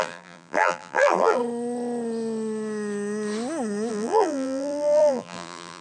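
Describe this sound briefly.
English Springer Spaniel barking in play.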